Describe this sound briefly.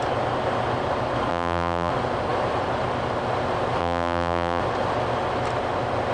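Heavy-duty truck's diesel engine idling steadily in neutral, heard from inside the cab.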